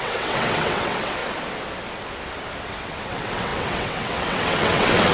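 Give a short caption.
Ocean waves breaking and washing up a beach.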